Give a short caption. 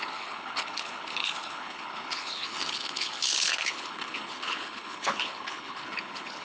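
Close-up eating sounds.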